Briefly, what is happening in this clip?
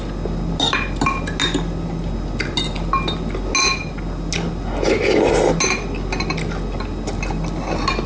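A metal fork and spoon clinking and scraping against a glass bowl of noodle soup in many short, sharp clicks, with a few longer slurps of noodles.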